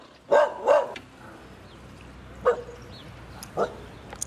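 A dog barking: a quick run of loud barks at the start, then three single, fainter barks about a second apart.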